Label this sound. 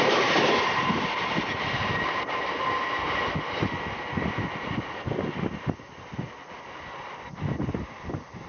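train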